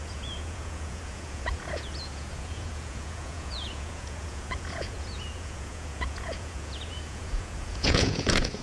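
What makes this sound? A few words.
turkey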